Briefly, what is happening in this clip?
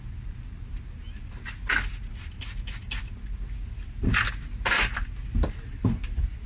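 Hand wet-sanding of an oxidised car headlight lens with a 2000-grit abrasive: about eight short scratchy strokes at irregular intervals.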